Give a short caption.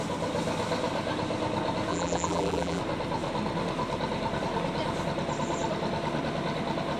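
Working narrowboat's diesel engine running steadily at slow revs with an even beat as the boat moves along the canal.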